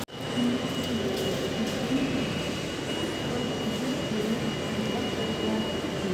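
Metro station escalator running: a steady mechanical rumble with a thin, steady high whine, heard after a momentary dropout just after the start.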